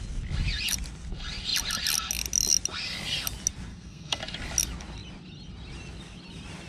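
Spinning reel being cranked to wind in a hooked fish, its gears turning with an uneven whirring and clicking that dies down over the last couple of seconds.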